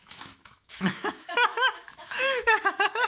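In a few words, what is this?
laughter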